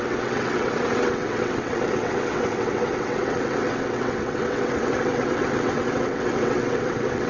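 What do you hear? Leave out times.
Minibike's small gasoline engine running steadily on a 50/50 alcohol-gasoline fuel mix, unmodified, as the bike is ridden.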